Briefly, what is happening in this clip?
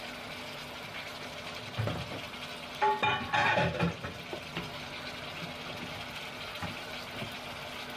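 Boiled pork frying with spices in a pan over a steady motor hum.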